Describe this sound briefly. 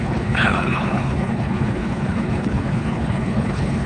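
Steady low rumble of distant city traffic, with a few faint ticks.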